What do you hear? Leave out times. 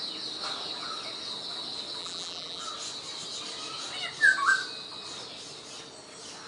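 Small birds chirping.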